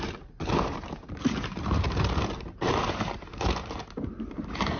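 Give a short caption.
Paper wrapping in a shoebox crinkling and rustling in irregular bursts as the printed wrapping paper and tissue paper are handled and pulled back from a pair of sneakers.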